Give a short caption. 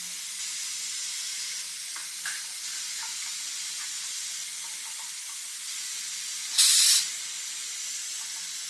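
Stainless steel pressure cooker hissing steadily as steam escapes from its lid valve.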